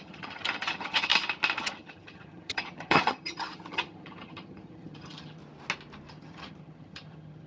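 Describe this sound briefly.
Metal-on-metal clicking and scraping as a Sta-Lok former cone is worked onto the inner core strands of a wire rigging cable, catching on a burr at the core's end. The clicking comes in several short bursts with pauses between them.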